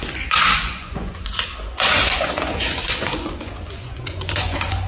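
Small clear plastic box clattering down granite steps: two sharp hits on the stone about half a second and two seconds in, then lighter clicks and rattles as it tumbles on.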